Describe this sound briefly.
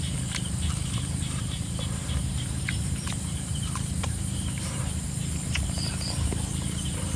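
Steady outdoor background: a low hum under a constant high insect drone.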